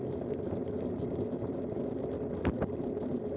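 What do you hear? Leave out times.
Steady muffled rush of wind on the microphone and tyre noise from road bicycles riding in a group on asphalt, with a few short sharp clicks.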